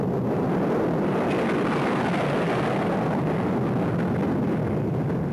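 Northrop F-5's twin General Electric J85 turbojets at high power on a takeoff run from a rough dirt strip: a loud, steady jet noise that begins to fade right at the end.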